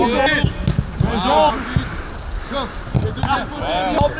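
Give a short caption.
Footballs being struck on a grass training pitch.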